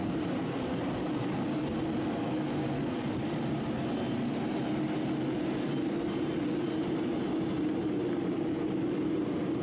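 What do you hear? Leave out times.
Steady, loud jet-airliner turbine noise on the apron: a continuous drone with a thin high whine over it.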